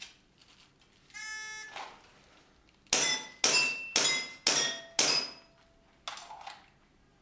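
A shot timer gives one start beep, and about a second later an airsoft pistol fires five quick shots about half a second apart, then a sixth about a second after. Several of the shots leave a short ringing tone behind them.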